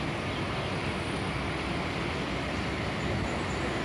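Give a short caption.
Steady outdoor background noise from high above a city.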